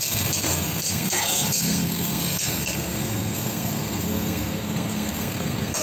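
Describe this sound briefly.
Steel spatula stirring and tossing paneer cubes and vegetables in a wok, with a soft frying sizzle.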